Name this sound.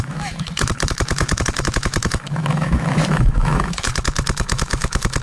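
paintball marker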